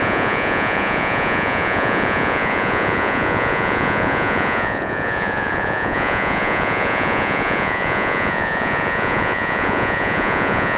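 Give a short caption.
Electric motor and propeller of a Sky Surfer RC glider whining steadily over a rush of wind, heard from a camera on the plane.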